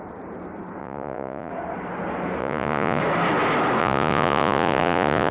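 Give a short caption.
A formation of four Eurofighter Typhoon fighter jets flying past.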